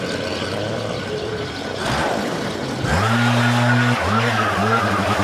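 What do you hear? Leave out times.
Gas leaf blower revving on and off its throttle.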